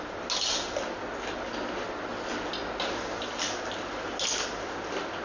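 Crisp crackers being bitten and crunched while eating: a handful of short, sharp crunches, the loudest about half a second in, over a steady background hiss.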